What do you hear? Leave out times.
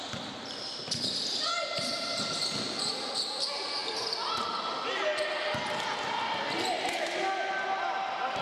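A basketball dribbling on a hardwood court in a large echoing hall, with players' voices calling.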